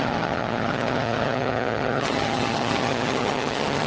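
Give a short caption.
Steady machine hum holding several even tones, with a few light clicks.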